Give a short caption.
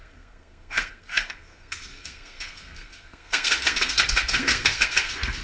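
Airsoft guns firing.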